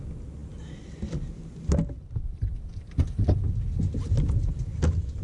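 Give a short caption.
Steady low wind and water rumble on a drifting boat, with scattered sharp clicks and knocks from gear being handled on the deck.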